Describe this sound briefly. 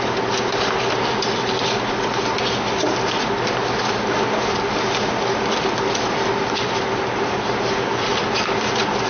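Origami paper being folded and creased by hand: irregular sharp crackles and taps of the paper, some against the tabletop.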